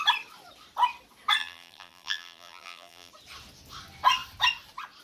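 Caged kennel dogs barking: a run of short, sharp, high-pitched barks and yips at uneven intervals, about eight in all.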